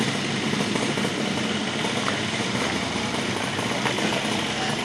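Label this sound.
engine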